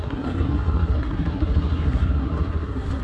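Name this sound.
motorcycle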